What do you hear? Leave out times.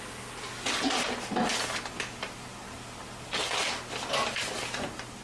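Crinkling and rustling of a plastic shredded-cheese bag as a hand reaches in and pinches out shredded cheddar.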